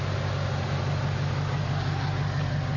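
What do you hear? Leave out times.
Dodge Ram 2500 Power Wagon's 5.7-litre HEMI V8 running steadily at low revs, a deep rumble, as the truck crawls slowly over a dirt ledge.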